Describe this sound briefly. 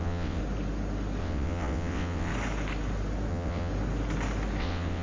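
Steady electrical hum and hiss from a lecture recording during a pause in the talk, with a few faint clicks.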